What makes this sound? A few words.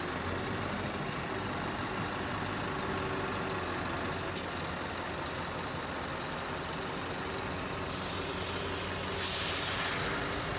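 hooklift truck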